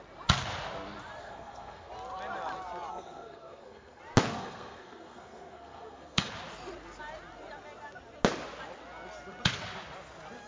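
Aerial firework shells bursting: five sharp bangs, each followed by an echoing tail, the first about half a second in and the last two close together near the end. Spectators' voices chatter between the bangs.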